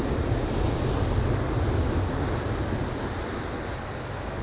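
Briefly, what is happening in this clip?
Ocean surf breaking on a sandy beach.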